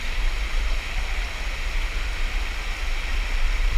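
Steady rush of the Little Colorado River's whitewater pouring over pale rock ledges, a constant hiss over a deep rumble.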